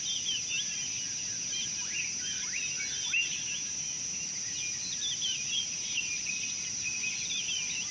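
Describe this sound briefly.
Many small birds chirping and twittering in the bush, with a few louder chirps standing out, over a steady high-pitched drone.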